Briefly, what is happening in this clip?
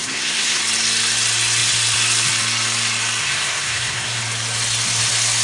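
Unniyappam batter sizzling as it is ladled into hot coconut oil in the wells of an unniyappam pan.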